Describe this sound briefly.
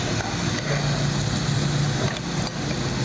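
Moong dal pakoras deep-frying in hot oil in a kadai, a steady sizzle, with a low hum that fades in and out underneath.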